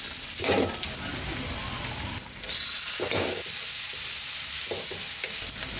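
Sliced onions and garlic sizzling in hot oil in a wok while being stirred with a wooden spatula. The steady frying hiss swells twice, about a second in and again around three seconds.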